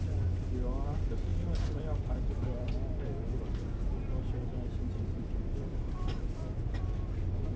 Sanmin, Kaohsiung - inside the Trains